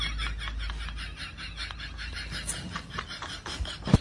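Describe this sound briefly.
Laughter in quick, even pulses.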